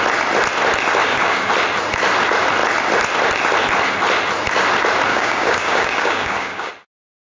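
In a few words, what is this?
applause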